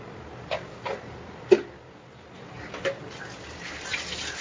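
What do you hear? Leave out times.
Raw chicken being washed by hand in a plastic colander set in a bowl of water.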